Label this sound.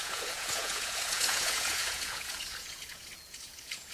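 water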